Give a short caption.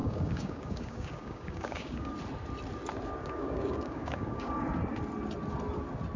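Wind buffeting a phone's microphone outdoors, a rumbling noise with scattered light footstep clicks as the phone is carried.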